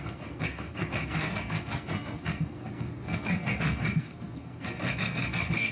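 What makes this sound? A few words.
saw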